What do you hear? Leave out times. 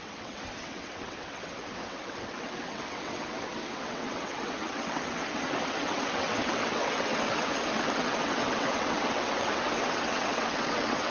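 Small rocky stream rushing and splashing over boulders in little cascades.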